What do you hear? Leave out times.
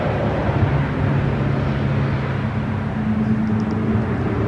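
A motor vehicle going past.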